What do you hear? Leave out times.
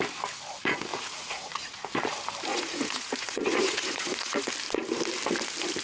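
A red paste sizzling in hot oil in a wok while a spatula stirs and scrapes it, with sharp scrapes and clacks against the pan and a coconut-shell bowl as it is scooped out.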